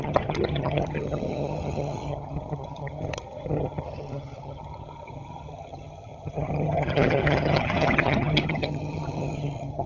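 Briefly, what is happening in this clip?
Underwater breathing of a scuba diver through a regulator.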